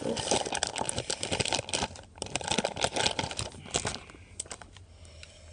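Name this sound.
plastic bag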